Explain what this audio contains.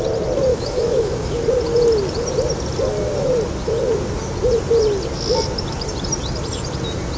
Soundscapes > Nature
la vilaine summer meadow pm2
Large Meadow in a sunny summer afternoon in a swarmy field, near the river "La vilaine". Insects as flies and orthoptera, birds are (according to Merlin): wood pigeon, turkish turtle, goldfinch, zitting cisticola, ...), a small shepp's bell, and other discreet presences (bike, faraway voices, buzzard,...). Rich and lively ambiance.